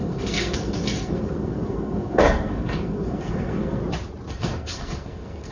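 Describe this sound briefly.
Plant pots being handled and set down on a plant stand.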